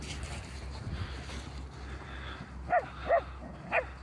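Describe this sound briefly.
Dogs barking while they play-chase.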